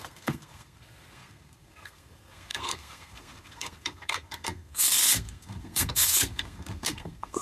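Clicks and knocks of an air hose's quick-release coupling being worked onto a wall-mounted compressed-air manifold with regulator, with a short loud rush of noise about four and a half seconds in and a cluster of loud clicks a second later.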